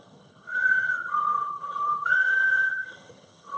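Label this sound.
whistling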